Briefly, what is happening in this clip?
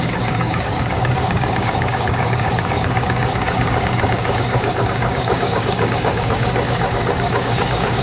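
Electric meat grinder running steadily under load, its motor humming as the auger grinds frozen ice cream bars through the plate.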